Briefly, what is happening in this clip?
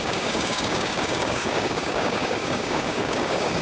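Small two-stroke engine running under way, heard from on board.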